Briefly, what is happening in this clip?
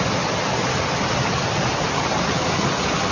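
Waterfall pouring and splashing onto a person standing beneath it, right at the phone's microphone: a loud, steady rush of falling water.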